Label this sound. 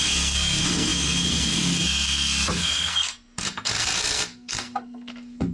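power tool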